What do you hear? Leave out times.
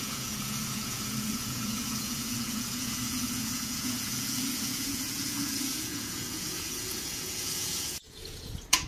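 Water running from a tap into a metal jug, a steady splashing hiss with a low tone that slowly rises in pitch as it fills.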